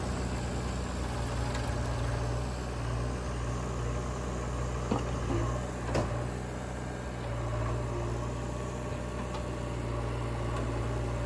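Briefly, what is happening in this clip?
Diesel engines of a JCB 3DX backhoe loader and a Sonalika tractor running steadily at low revs.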